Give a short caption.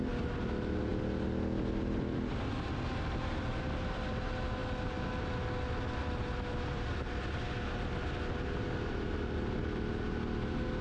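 A BMW F 850 GS Adventure's parallel-twin engine under way, rising in pitch and dropping back several times as the bike accelerates through the gears.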